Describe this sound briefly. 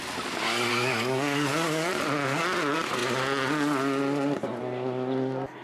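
Rally cars on a tarmac special stage, passing one after another at full throttle.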